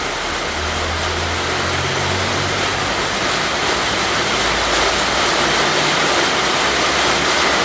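Steady rushing background noise that grows slightly louder, with a low hum underneath.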